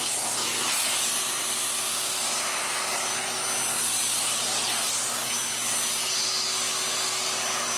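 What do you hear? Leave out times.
Vacuum cleaner motor running steadily with a steady whine.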